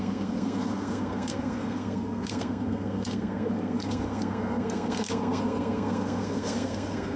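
Clear plastic packaging and leather camera accessories being handled: a few short, sharp crinkles and clicks, the loudest about four and a half seconds in, over a steady low hum.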